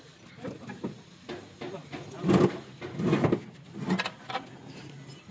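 Irregular heavy metal clunks and scraping from a diesel engine and steel pipes being shifted on a steel truck bed, the loudest knock a little over two seconds in.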